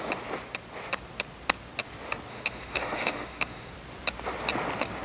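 A run of short, sharp clicks at about three or four a second, slightly uneven in spacing, over a faint steady hiss.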